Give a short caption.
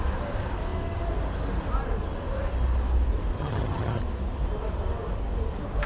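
Busy city street ambience under an elevated rail line.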